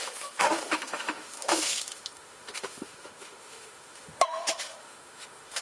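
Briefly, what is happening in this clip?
Handfuls of mixed vegetables and noodles thrown at a plastic mop bucket, clattering into it and scattering over the concrete in about ten separate sudden bursts.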